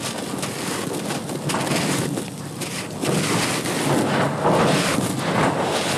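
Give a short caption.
Bare hands digging into, scooping and squeezing loose gritty cement powder and crumbled cement: a continuous dense crunching and rustling full of small crackles.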